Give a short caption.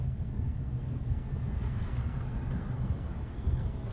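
Low, fluctuating rumble of wind and riding noise on a camera microphone while cycling, with faint voices and a few light clicks in the background.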